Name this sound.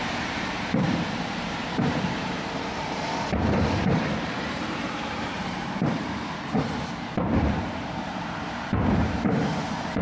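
fireworks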